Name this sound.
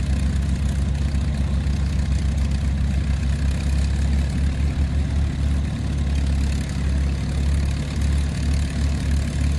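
aircraft engine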